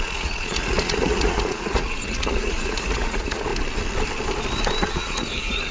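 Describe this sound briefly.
Mountain bike rattling down a rough downhill trail.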